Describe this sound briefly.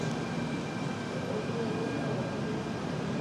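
Steady noise of a busy model railway hall: HO model trains running, with faint high steady whines over an even background.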